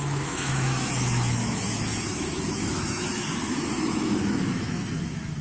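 Engine noise from a landing airplane on the runway: a loud, steady rush with a low hum that falls slightly in pitch over the first couple of seconds, cutting off suddenly near the end.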